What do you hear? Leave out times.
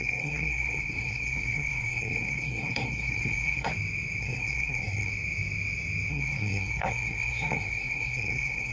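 Steady high-pitched insect trill in the background, with a few small clicks and taps from wires and a bulb socket being handled.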